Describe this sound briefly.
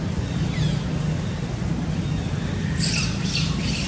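Outdoor ambience of birds chirping and calling, short scattered chirps over a steady low hum.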